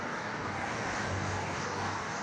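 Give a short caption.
Steady road traffic noise, with vehicles passing.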